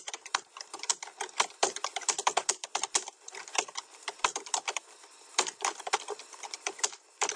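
Typing on a computer keyboard: quick, irregular key clicks, easing off for a second or so about three and a half seconds in.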